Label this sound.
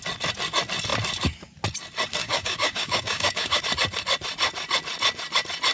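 hand saw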